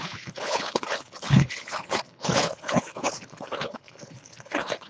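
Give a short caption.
Clear plastic wrap crinkling and crackling irregularly as hands pull it off a baseball.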